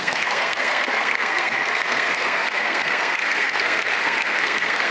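Large crowd applauding, starting at once and holding steady.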